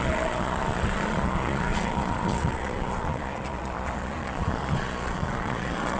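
Steady city road traffic: car engines and tyres going past on the street, with a low rumble throughout.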